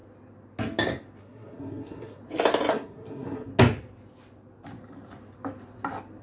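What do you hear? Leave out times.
Kitchenware clattering against a nonstick frying pan holding chopped onion in butter.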